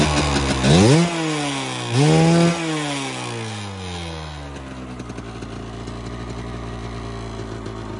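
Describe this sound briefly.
1974 Can-Am 125 Pro Circuit dirt bike's two-stroke single-cylinder engine, fitted with a spark-arrestor muffler, run for a stationary sound-level test.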